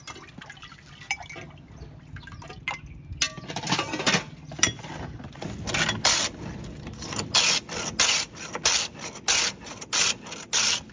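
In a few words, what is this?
ice shaver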